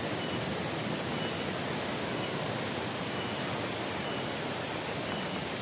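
Steady rush of flowing water from a small stream, an even hiss with no breaks.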